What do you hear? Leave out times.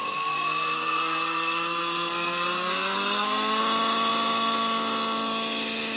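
Align T-Rex 700N nitro RC helicopter's glow engine and rotor spooling up.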